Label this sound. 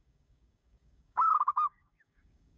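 zebra dove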